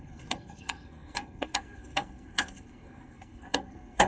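Sharp metal clicks and taps of a spanner working the clamp bolt on a JCB 3DX filter housing, about ten at uneven intervals, the loudest near the end.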